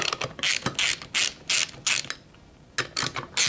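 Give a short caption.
Hand ratchet with a 10 mm socket clicking in quick back-and-forth strokes, undoing the top cover bolts on a Braaap ST250 engine; two runs of clicks with a short pause between them.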